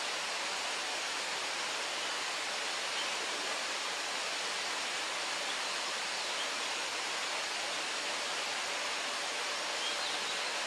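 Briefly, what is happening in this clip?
Steady rushing of running water, an even unbroken hiss, with a few faint high chirps now and then.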